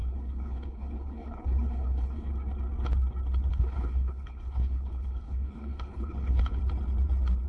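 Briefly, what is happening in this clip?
Mountain bike ridden fast over a bumpy dirt forest track, heard from a camera on the rider or bike: a steady low rumble of wind on the microphone and tyres on the ground, with frequent sharp clicks and rattles from the bike and mount jolting over the surface.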